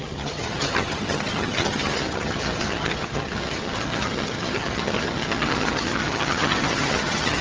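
Hailstorm: hailstones pelting down on water and ground, a loud dense hiss packed with countless small sharp hits that thickens as the storm intensifies. It cuts off abruptly near the end.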